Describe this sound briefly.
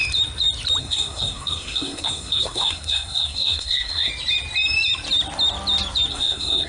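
A brood of ducklings peeping constantly, many rapid high peeps running together.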